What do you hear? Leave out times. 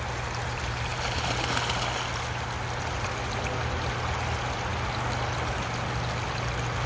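Creek water running steadily, a constant hiss over a steady low rumble.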